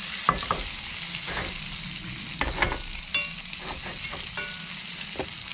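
Green beans frying in hot steak grease in a small cast-iron pot, with a steady sizzle. A utensil stirs them, scraping and clicking against the iron several times.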